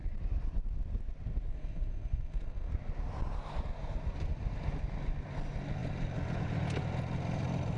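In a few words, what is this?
motorcycle engine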